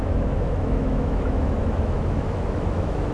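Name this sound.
rumble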